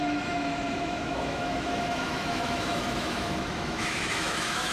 Limburg Süd, ICE Bahnhof / station - Zug Ankunft / train arrival
ICE aus Frankfurt kommt an.
Der Bahnhof Limburg Süd liegt in der Nähe der mittelhessischen 36.000-Einwohner-Kreisstadt Limburg auf dem Eschhöfer Feld-Gebiet des Limburger Stadtteils Eschhofen beim Streckenkilometer 110,5 der Schnellfahrstrecke Köln–Rhein/Main [...]Durchfahrende ICE können den Bahnhof darauf ohne Geschwindigkeitsverminderung mit bis zu 300 km/h passieren.
ICE from Frankfurt arrives.
The station is served by regular InterCityExpress services. Due to Limburg's relatively small size, passenger traffic is rather low, although commuters to Frankfurt am Main value the fast connections. Some 2,500 people use the station daily. The station has four tracks in total, of which two are equipped with a platform and two allow through trains to pass the station unobstructed at speeds of up to 300 km/h. Track one's platform, used by trains to Frankfurt, Mainz and Wiesbaden, also houses the ticket office. A bridge connects it to track four, which is used by trains going to Köln.
Limburg an der Lahn, Germany, August 2009